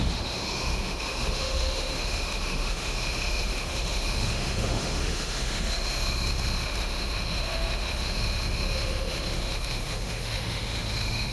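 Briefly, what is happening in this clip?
Heavy water tanker truck's diesel engine running steadily as the truck moves slowly along, spraying water to wet a graded road surface.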